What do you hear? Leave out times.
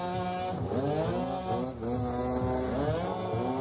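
Tuned two-stroke scooter engine revved up and held at high, steady revs to spin the rear tyre in a burnout.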